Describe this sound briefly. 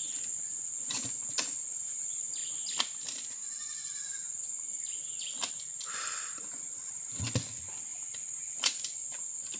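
Steady high insect drone with a few knocks.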